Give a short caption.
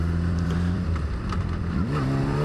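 Motorcycle engine running under way, a low steady note with wind and road noise.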